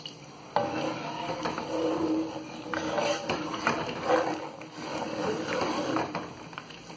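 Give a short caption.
A spoon stirring hot used frying oil with melted rosin in a metal pot, scraping against the pot and swishing through the liquid in irregular strokes.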